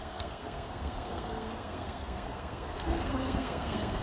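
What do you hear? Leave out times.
Open wood fire burning under a cooking pot, with a couple of sharp crackles over a steady low rumble.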